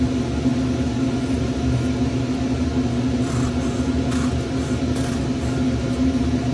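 Steady low machine hum with a held tone, with a few faint brief scratches about three and a half to five seconds in.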